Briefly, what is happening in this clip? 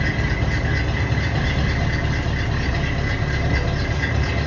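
A vehicle engine idling steadily, with a steady higher whine over it, while a car is unloaded from a flatbed tow truck.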